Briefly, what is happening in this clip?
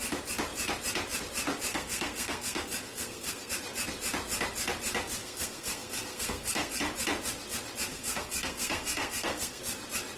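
Say Mak power hammer striking a hot 1-inch round steel bar in rapid, evenly spaced blows as one end is drawn out into a taper.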